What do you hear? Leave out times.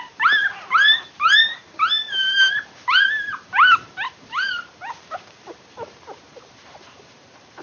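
Newborn Cavalier King Charles spaniel puppies crying.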